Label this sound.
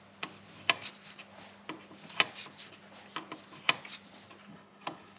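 hand tools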